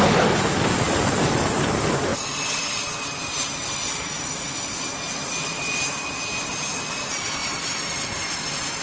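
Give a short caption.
F/A-18 Super Hornet twin jet engines: a high whine of idling turbofans with several steady high-pitched tones.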